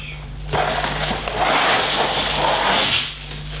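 Cardboard LEGO set box being opened, with the plastic bags of bricks sliding out onto the cloth-covered table: a rustling that starts about a second in and lasts a little over two seconds. A steady low hum runs underneath.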